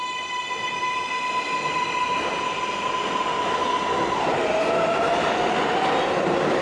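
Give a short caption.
A 7 subway train pulling out of the station.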